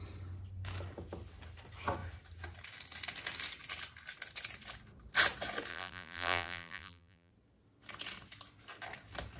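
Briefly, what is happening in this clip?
A crinkly foil Pokémon booster pack wrapper being torn open and the trading cards inside sliding and shuffling against each other in hand, in irregular rustling bursts.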